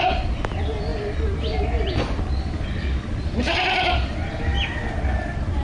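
An animal calling twice, two short calls about four seconds apart, over a steady low rumble.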